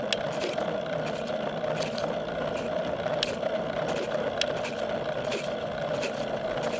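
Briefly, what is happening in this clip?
A bicycle rolling along a road: a steady rush of tyre and wind noise, with many small rattles and clicks over bumps in the surface.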